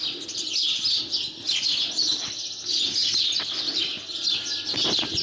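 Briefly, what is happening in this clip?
A large flock of sparrows chirping in a dense, unbroken chatter in a tree at dawn.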